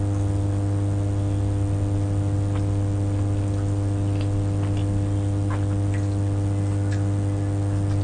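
Steady low electrical hum, the loudest sound throughout. Over it come faint scattered clicks from fingers handling and eating pickled ginger.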